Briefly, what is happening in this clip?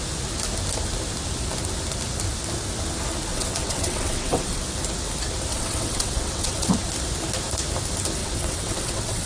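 Wood fire burning in a stove's firebox, crackling with irregular sharp pops from the burning split logs and kindling.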